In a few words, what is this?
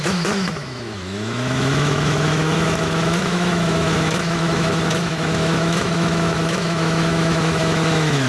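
race car engine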